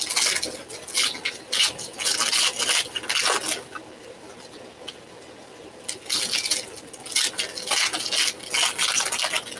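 Foil basketball card pack wrappers crinkling and being torn open by hand, in two spells of quick rustling bursts with a pause of about two seconds between.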